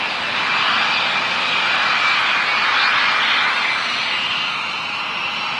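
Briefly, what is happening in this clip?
Airliner engines running with a steady high whine over a rushing noise.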